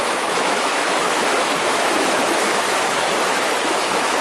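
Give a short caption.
Fast-flowing river rushing through rapids, a steady, unbroken roar of water.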